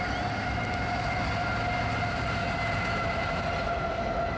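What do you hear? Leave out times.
Freight train passing.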